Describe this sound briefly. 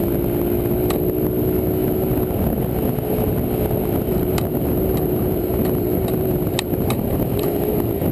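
Small 65cc two-stroke dirt bike engine running hard on a trail ride, its note shifting up and down with the throttle.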